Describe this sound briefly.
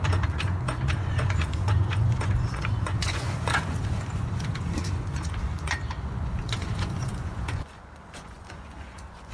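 Clicks and a low rumble as a floor jack is worked under a van.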